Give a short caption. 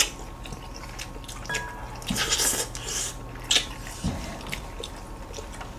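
Close-miked eating of boiled chicken from samgyetang: quiet chewing and wet sounds of meat being pulled apart by hand.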